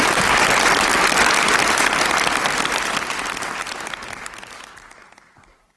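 Audience applauding, many hands clapping, fading away steadily until it is gone about five and a half seconds in.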